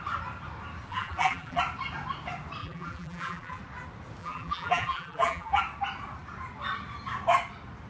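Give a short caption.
Dogs barking and yipping in short, sharp barks, many in quick runs with brief pauses between.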